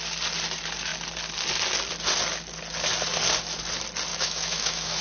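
Clear plastic packaging bag crinkling as it is handled, in uneven crackles.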